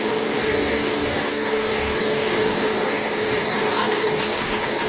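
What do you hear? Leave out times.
Model 198 electric hammer mill, a 5.3 hp 220 V single-phase motor, running steadily with a constant hum as wood chips are fed into it and ground through its 6 mm screen.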